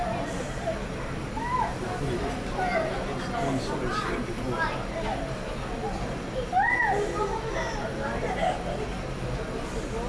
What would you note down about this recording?
Köln, Schokoladenmuseum / chocolate museum, chocolate production for tourists, people waiting for sweets, (Sony PCM D50, Primo EM172)